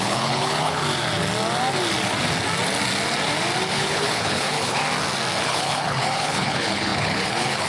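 Several full-size demolition derby cars' engines revving up and down over one another, loud and unbroken, over a constant wash of noise.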